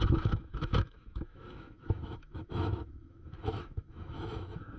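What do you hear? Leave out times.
Water slapping and lapping against a stand-up paddleboard, in irregular bursts over a low steady rumble.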